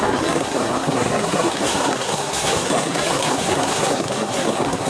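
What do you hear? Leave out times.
Baja mini bike's small engine running at a steady speed as the bike is ridden.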